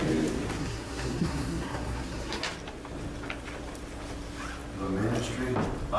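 Indistinct speech in low voices, with a few sharp knocks or clicks in between.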